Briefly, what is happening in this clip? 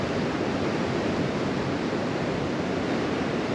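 Sea surf breaking and washing over granite rocks, a steady rushing, with wind on the microphone.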